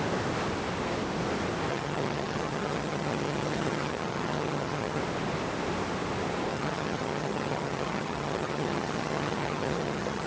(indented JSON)
{
  "title": "Lithuania, Uzpaliai, dam at small water power station",
  "date": "2011-04-10 18:10:00",
  "latitude": "55.65",
  "longitude": "25.58",
  "altitude": "88",
  "timezone": "Europe/Vilnius"
}